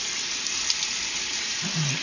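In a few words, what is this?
faucet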